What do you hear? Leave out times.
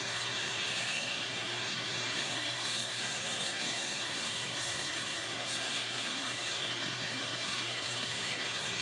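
Shop vacuum running steadily, with a handheld rotary tool's burr grinding the exhaust port of an aluminium 372XP-clone chainsaw cylinder, porting it wider.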